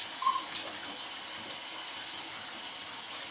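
Water running steadily into a kitchen sink, an even hiss, as water is poured from a small steel cup over a newborn being bathed.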